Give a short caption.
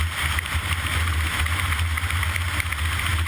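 An engine running steadily at a constant speed, with a low drone and a steady hiss over it.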